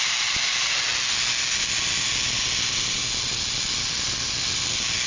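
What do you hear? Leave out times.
High-voltage corona discharge hissing steadily from a powered foil 'lifter' ionocraft as it hovers on its flyback-transformer supply, with a faint hum underneath.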